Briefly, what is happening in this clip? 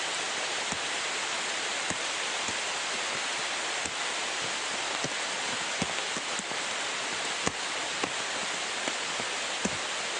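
Steady rain, a constant hiss with scattered individual drops ticking close by.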